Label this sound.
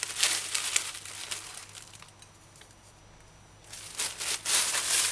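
plastic bag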